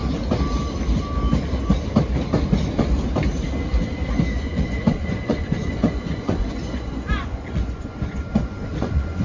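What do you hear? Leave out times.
Gatwick Express Class 387 electric multiple unit running past over the points, its wheels clattering continuously over rail joints and crossings above a low rumble.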